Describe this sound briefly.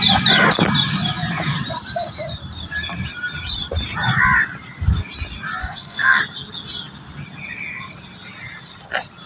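Garden birds calling.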